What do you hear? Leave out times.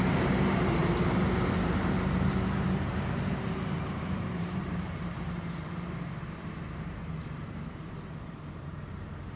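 Diesel engines of fire engines driving out of a station.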